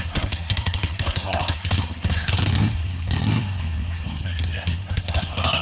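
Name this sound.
motorcycle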